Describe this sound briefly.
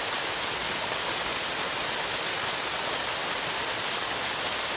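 Falling water splashing steadily.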